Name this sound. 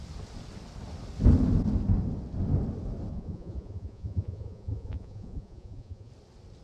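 thunder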